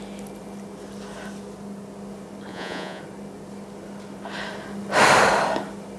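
A woman's unsteady breathing as she holds back tears: a few quiet breaths, then a loud, sharp breath about five seconds in and another short one at the end.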